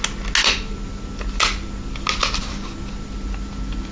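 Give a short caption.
Sony Walkman WM-DD2 cassette mechanism running faintly.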